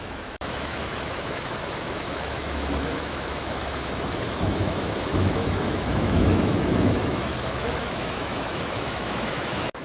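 Carrots, meat and oil frying hard in a giant plov kazan, a dense sizzling hiss with a deeper rumble in the middle. The sizzle starts abruptly about half a second in and cuts off shortly before the end.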